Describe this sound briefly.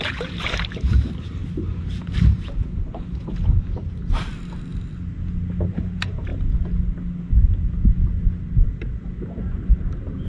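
Water sloshing against a bass boat's hull over a steady low hum, with a few short noisy rushes.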